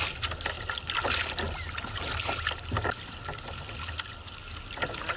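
Kayak paddle strokes splashing at an irregular pace and choppy water lapping against the kayak's hull, over a steady low wind rumble on the microphone.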